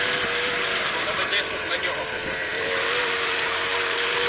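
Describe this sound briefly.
A petrol brush cutter's engine revs up to a steady high speed, driving a cultivator attachment whose tines churn firm, dry soil.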